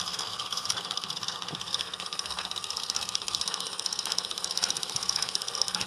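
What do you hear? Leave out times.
Small electric gear motor inside a homemade wooden robot dog running steadily, a fast, even buzzing rattle from its plastic gear train and crank-driven legs.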